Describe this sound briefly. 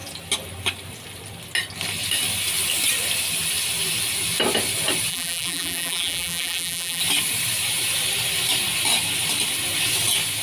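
Metal ladle scraping and knocking against a wok as sliced onions and garlic sauté with a light sizzle.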